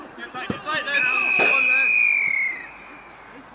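Players shouting on a football training pitch, then a long whistle blast of about a second and a half whose pitch sags as it stops. A football is kicked just before the whistle and once more near the end.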